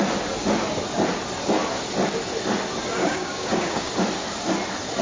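Steam locomotive working steadily, heard from a carriage of the train it is pulling: regular exhaust beats about twice a second over a constant hiss.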